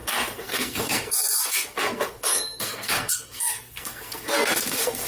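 Wooden peg puzzle piece knocking and scraping against its wooden board and the plastic high-chair tray in a string of short clacks, with a brief high squeak about two and a half seconds in.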